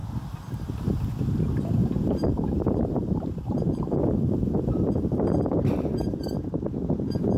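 Wind buffeting the microphone: a loud, irregular low rumble that gusts throughout, with faint high ticks in the middle and later on.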